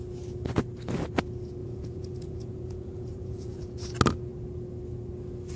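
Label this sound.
room hum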